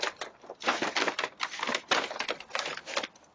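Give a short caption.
Paper release backing being peeled and pulled off adhesive vinyl wrap film.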